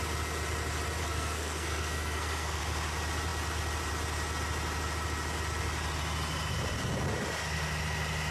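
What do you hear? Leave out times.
1984 Deutz six-cylinder diesel in an Atlas air compressor starting up.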